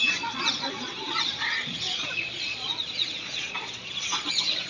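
Many birds chirping and chattering outdoors, short quick calls overlapping one another throughout.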